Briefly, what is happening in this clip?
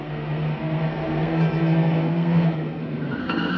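A van's engine approaching, its note rising and growing louder.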